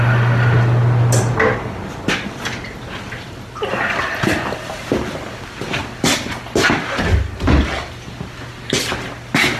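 A steady low hum that stops about one and a half seconds in, then scattered clicks and knocks of parts being handled as the fuel tank is lifted off a Norton Commando motorcycle, with a low thud a little past seven seconds.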